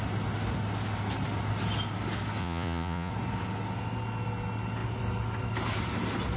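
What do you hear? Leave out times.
Tracked hydraulic excavator's diesel engine running steadily while it works on demolition rubble, with a couple of brief sharp knocks.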